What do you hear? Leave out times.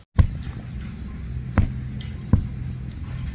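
Scattered sharp knocks and taps.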